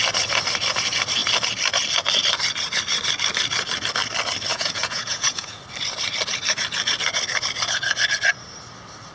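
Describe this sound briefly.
A cedar spatula being sanded with a rock used as a sanding block: fast back-and-forth rasping strokes of stone on wood.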